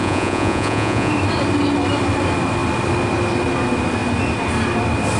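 MTR M-train electric multiple unit running through a tunnel, heard from inside the car: a steady rumble of wheels and motors with a thin, steady high-pitched whine above it.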